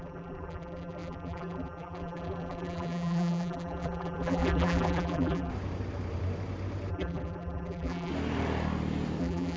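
Heavy truck's diesel engine idling steadily. About halfway through, a loud rushing whoosh lasts about a second. Near the end a different engine hum takes over.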